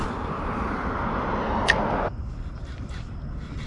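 Road traffic from a passing car, a steady rush that stops abruptly a little after two seconds in. It comes with a sharp click at the very start and another about two seconds in.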